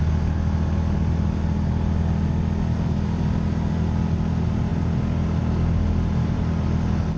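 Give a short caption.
Side-by-side UTV engine running steadily under load as it climbs a steep paved road, with a constant low drone.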